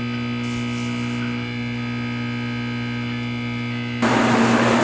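Steady electrical mains hum in a quiet room. About three and a half seconds in, a louder hiss of room noise joins it.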